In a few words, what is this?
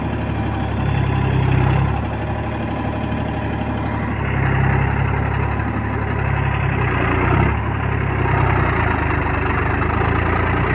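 tractor engine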